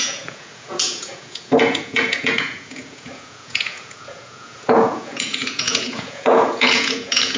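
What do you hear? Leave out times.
Snap-ring pliers and a steel circlip clicking and clinking against the metal head of a Coats M-76 wheel balancer as the circlip is worked into its groove.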